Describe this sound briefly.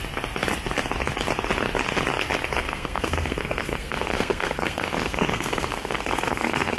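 Steady rain, a dense patter of many drops falling without a break.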